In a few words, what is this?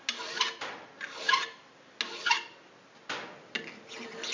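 file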